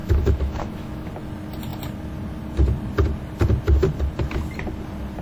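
Computer keyboard typing, a few short runs of keystrokes as a line of code is edited.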